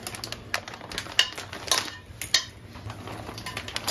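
Steel slotted spoon clinking against a stainless steel kadai, about five separate clinks, with a plastic snack packet crinkling near the end.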